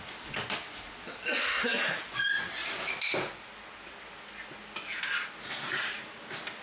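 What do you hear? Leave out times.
A spoon scraping and clinking against a glass baking dish and ceramic plates as casserole is served out, in irregular bursts.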